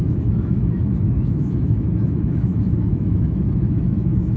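Steady cabin drone of a Boeing 737-800 in flight, heard from a window seat over the wing: a constant low rumble of its CFM56 engines and the airflow.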